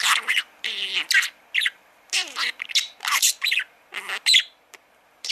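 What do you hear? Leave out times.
Budgerigar chattering and warbling in a fast run of short, squeaky chirps and speech-like babble.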